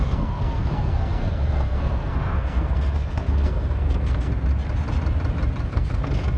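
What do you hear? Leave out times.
Small SAME tractor's two-cylinder diesel engine running steadily as the tractor drives along, heard loud and close from on board.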